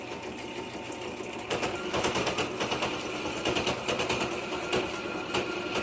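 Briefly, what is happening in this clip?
Electric sewing machine running steadily, stitching a fabric strap onto a cloth face mask.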